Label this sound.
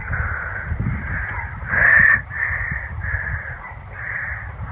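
crow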